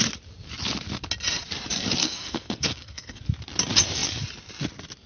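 Irregular crunching scrapes and sharp knocks of a climber's ice axe and boots biting into icy snow on a steep slope.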